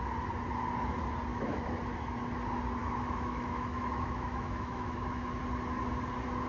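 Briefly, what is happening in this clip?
Interior running noise of a JR East E233-7000 series electric train travelling at steady speed through a tunnel: a constant roar of wheels on rail with a low rumble and a faint steady hum.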